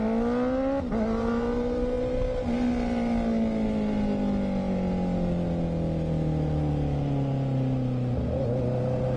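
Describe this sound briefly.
Honda CB650R's inline-four engine heard from the rider's seat under way.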